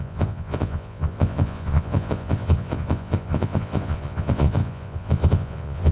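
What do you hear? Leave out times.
Fireworks going off in quick succession.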